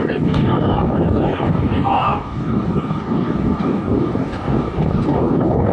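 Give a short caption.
Wind buffeting the microphone in a steady low rumble.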